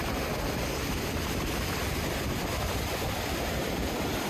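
Steady wind noise on the microphone over the continuous wash of ocean surf.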